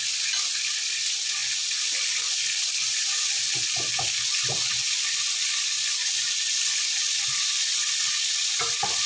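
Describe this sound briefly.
Beef slices, cucumber and baby corn frying in oil in a nonstick pan: a steady sizzle. A wooden spatula gives a few short scrapes and taps against the pan as the beef is lifted out.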